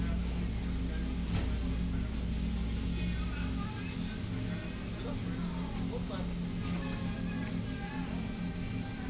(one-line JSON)
{"title": "North Lamar, Austin, TX, USA - HEB Bardo 1", "date": "2015-08-27 08:40:00", "description": "Recorded with two DPA4060s in my hands and a Marantz PMD661", "latitude": "30.36", "longitude": "-97.70", "altitude": "213", "timezone": "America/Chicago"}